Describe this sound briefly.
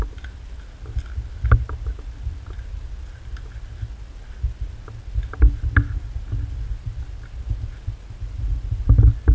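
Low rumbling noise on the microphone with irregular knocks, taps and scuffs from corgi puppies moving against the wooden floor right by the camera.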